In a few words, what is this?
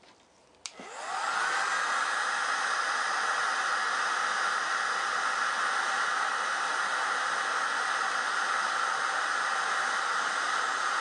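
heat gun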